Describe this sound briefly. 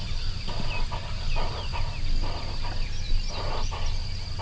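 A decoy dog and a coyote fighting.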